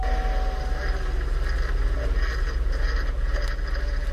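Volvo car engine idling with a steady low rumble while the steering wheel is turned. The power steering pump groans as it cavitates and draws air bubbles into the fluid, the fault behind the steering growing heavy.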